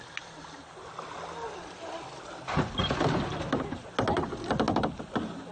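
Kayak on a moving river: a steady wash of water, then from about three seconds in a run of sharp knocks and splashes as the paddle strikes the water and bumps the plastic hull.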